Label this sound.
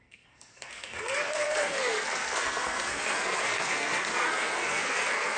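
applause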